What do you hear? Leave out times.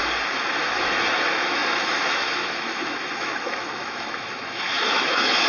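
Small waves washing onto a sandy shore: a steady surf hiss.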